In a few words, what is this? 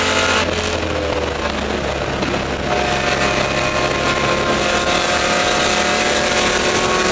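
race car engine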